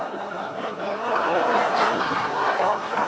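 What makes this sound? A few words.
audience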